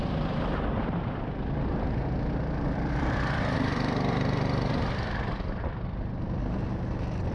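Homemade snowmobile's 20 hp engine running steadily under load through a CVT variator as it ploughs through deep snow, with a hiss of spraying snow in the middle.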